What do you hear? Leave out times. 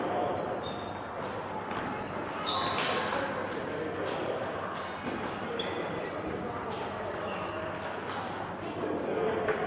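Table tennis balls clicking on tables and bats from games at other tables, many short irregular pings echoing in a large sports hall under steady background chatter.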